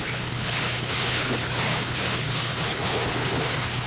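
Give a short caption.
Softwash spray wand hissing as it sprays a soap and detergent solution at low pressure onto painted lap siding, with a steady low hum underneath.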